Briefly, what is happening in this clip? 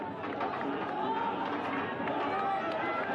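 A large crowd of spectators: many overlapping voices chattering and calling out, with a few longer shouts standing out.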